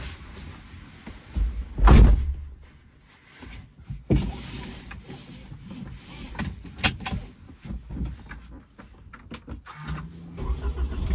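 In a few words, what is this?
car engine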